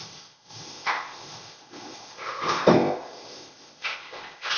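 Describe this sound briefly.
Paint roller on an extension pole rolling paint onto a wall: repeated swishing strokes at an irregular pace.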